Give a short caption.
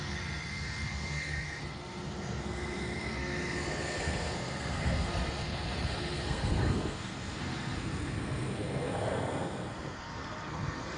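Jet airliners' engines running as the aircraft taxi close by: a steady jet whine over a low rumble.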